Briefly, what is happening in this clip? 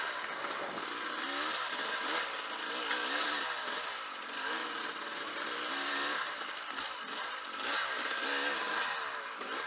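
Dirt bike engine heard from on board, revving up and down over and over as the throttle is worked, never settling at a steady speed.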